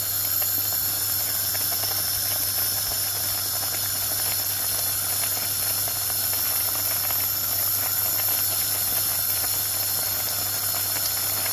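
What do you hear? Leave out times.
Okra curry in thick coconut milk boiling in a clay pot: a steady bubbling hiss with fine popping, over a steady low hum. The curry is at a full boil after the first coconut milk went in.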